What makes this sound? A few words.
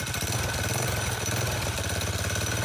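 ATV engine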